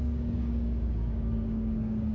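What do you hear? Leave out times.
Cabin noise of a Bombardier CRJ1000 regional jet on final approach and flare over the runway: the loud, steady rumble of its rear-mounted turbofan engines and the airflow.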